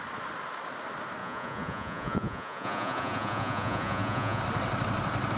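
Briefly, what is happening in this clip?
A Eurocopter EC135 rescue helicopter's turbine running on the ground.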